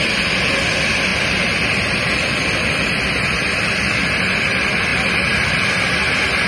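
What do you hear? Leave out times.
Jet engines of a Boeing 737 airliner running at taxi power, a steady rushing noise.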